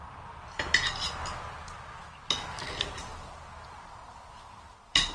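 Kitchenware being handled and packed: a few sharp clinks of dishes, cutlery and glass, about a second in, twice around the middle, and once more near the end.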